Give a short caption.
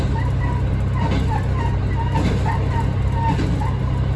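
Diesel railcar running steadily along the line: a steady low engine drone, with occasional clicks of the wheels over the rails.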